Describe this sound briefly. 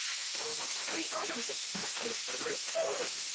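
Kitchen tap running steadily into a stainless-steel sink while steel dishes are rinsed under it.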